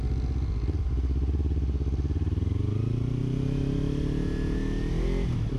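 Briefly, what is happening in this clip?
Kawasaki Ninja 300's parallel-twin engine running at a steady low idle.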